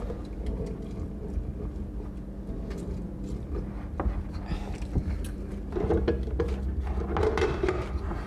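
Plastic hand citrus juicer in use: a lime half twisted on the reamer with faint scraping and clicking, then two short spells of plastic clattering, about five and a half and seven and a half seconds in, as the reamer top is worked on its glass jar.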